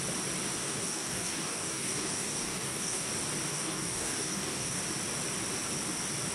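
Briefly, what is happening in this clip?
Steady chorus of insects making a continuous high-pitched drone over the even rush of small rapids, with faint short chirps now and then.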